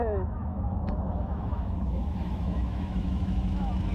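Low, steady rumble of a vehicle engine running close by, under faint crowd voices in a street, with a short voice right at the start and a single click about a second in.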